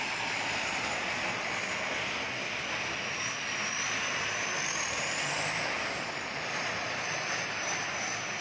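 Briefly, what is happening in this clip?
Tracked rice combine harvester's diesel engine running steadily as the machine drives past, with a thin high whine that rises and falls in pitch.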